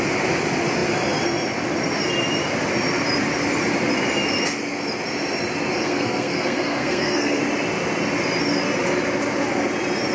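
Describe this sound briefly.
LHB passenger coaches of an express train rolling past on the rails.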